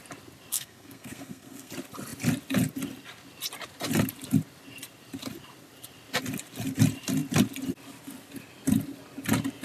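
A sponge or cloth being scrubbed by hand across the dirt-caked face of an old sign, in irregular bursts of rough rubbing strokes.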